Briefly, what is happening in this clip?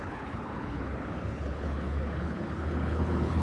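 Steady road traffic on a busy multi-lane city street, cars passing continuously.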